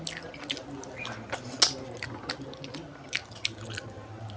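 Close-miked eating: wet chewing and lip smacking of a hand-fed mouthful of rice and curry, with many short sharp clicks and squishes. A low steady hum runs underneath and stops near the end.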